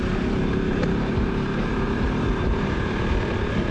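Motorcycle engine running steadily while being ridden, with a heavy low wind rumble on the microphone.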